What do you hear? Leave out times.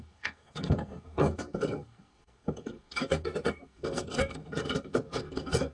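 Steel parts of an antique balance scale being handled and fitted together: irregular clicks, clinks, knocks and light scraping of metal on metal and on the painted base, as a small screw is fitted and the beam is set in place. The sounds come in clusters.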